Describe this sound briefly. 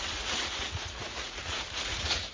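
Crinkling of a clear plastic poly bag and rustling of fabric as a bagged children's clothing set is pulled out and handled, with a few sharper crackles.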